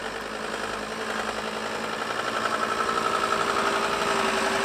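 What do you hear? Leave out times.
VW T4 Syncro van's engine running as the van drives slowly closer along a dirt track.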